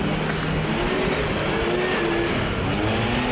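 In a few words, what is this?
engine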